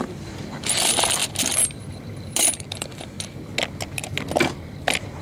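Small steel tools (lathe tool bits, threading dies and die holders) clinking and jangling against each other as they are handled in a box, with a dense jangle about a second in, then scattered single clicks.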